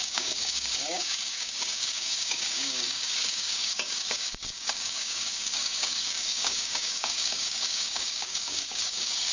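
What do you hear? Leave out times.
Tofu and fishballs sizzling in hot oil in a wok while a spatula stirs and breaks them up, with the spatula's scrapes and taps against the pan.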